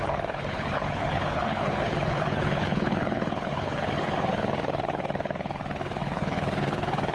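British Army Apache attack helicopter hovering low: its main rotor beats rapidly and evenly over the steady drone of its twin Turbomeca turboshaft engines, swelling slightly about three seconds in.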